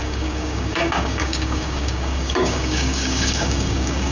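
Black cumin (nigella) seeds sizzling in hot mustard oil in a kadai as they are tempered, with a few sharp clicks and scrapes from a wooden spatula stirring them. The sizzle grows a little stronger in the second half.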